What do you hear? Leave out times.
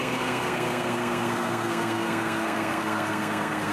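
Morbark Tornado 15 drum wood chipper running, its diesel engine and machinery making a steady, loud noise.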